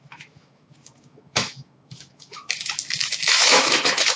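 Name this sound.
trading cards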